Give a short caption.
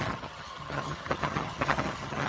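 A bus running at highway speed, heard from inside the cabin: steady engine and road noise with many irregular rattles and knocks.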